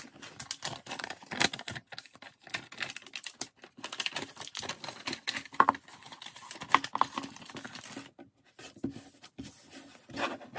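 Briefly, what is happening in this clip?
Rustling and crinkling of sheet material with small taps and scrapes, as a self-adhesive magnetic foil sheet is handled, its backing peeled, and the sheet pressed onto a fibreboard panel.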